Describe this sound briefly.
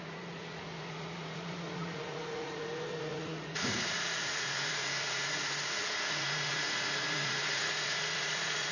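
Belt grinder running with a wooden axe handle pressed against its sanding belt: a steady motor hum under the hiss of abrasive on wood.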